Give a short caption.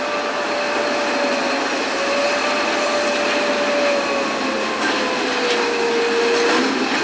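SJ T44 diesel locomotive and its covered goods wagons rolling slowly by.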